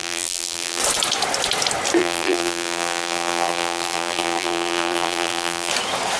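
Water poured from a plastic cup splashing onto a car's plastic headlight lens and dripping off, rinsing away the toothpaste polish. Two sharp knocks come a little over two seconds in, and then a fainter steady wash of sound follows.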